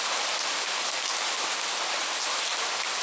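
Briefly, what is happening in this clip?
Steady light rain.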